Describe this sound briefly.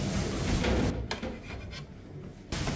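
Water sprinkled from a plastic bottle into a hot clay tandoor lined with samsa, hissing as it turns to steam.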